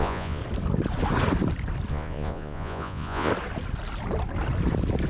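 Kayak paddle strokes splashing through choppy sea water about once a second, with wind buffeting the microphone and water slapping the hull.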